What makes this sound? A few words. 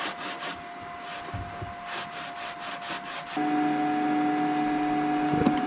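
rubbing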